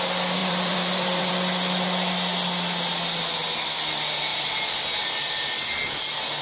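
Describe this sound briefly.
Angle grinder with a toothed wood-cutting blade, mounted in a sliding mitre stand, switched on suddenly and run while cutting through a pine board. Its whine shifts in pitch several times as the blade is fed into the wood.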